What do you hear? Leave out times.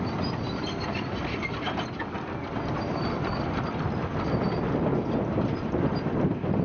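Caterpillar 953C track loader working: its diesel engine running steadily under load, with the clanking and intermittent high squeal of its steel tracks as it pushes dirt and rock with the bucket.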